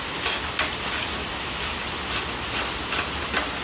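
Hand socket ratchet clicking as a bolt on a motorcycle is turned: a run of sharp ticks about two or three a second, the loudest just under a second in, over a faint low hum.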